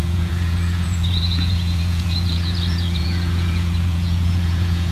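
Steady low outdoor hum, with a bird chirping faintly for a couple of seconds about a second in.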